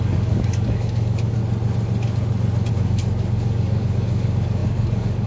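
A fishing boat's engine running steadily under way, a constant low drone. A few faint light clicks sound in the first half.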